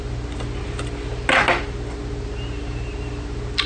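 Pencil lead scratching on paper in two quick strokes about one and a half seconds in, over a steady low hum. A single sharp click near the end.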